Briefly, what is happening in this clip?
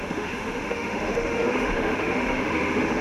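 Helicopter running overhead: a steady engine-and-rotor drone with a low, uneven rumble.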